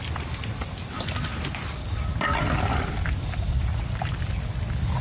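A metal ladle stirring and scraping curry in a large wok, with faint scattered clicks and one sharp clank about two seconds in, over a low steady rumble.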